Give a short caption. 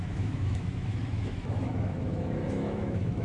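Street-side butcher-shop din: a steady low rumble of road traffic with background voices, and a few sharp knocks of knives striking wooden chopping blocks.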